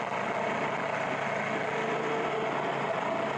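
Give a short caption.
Small engine of a motorized bicycle running under way, its pitch drifting slowly up and down and shifting in steps with the throttle, over a steady rush of wind and road noise.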